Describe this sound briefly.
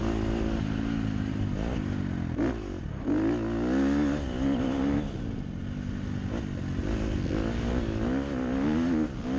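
KTM SX 250F's single-cylinder four-stroke engine under race riding, revving up and falling away again and again as the throttle is worked and gears are shifted. Its pitch rises and falls in repeated waves, with the throttle chopped sharply several times.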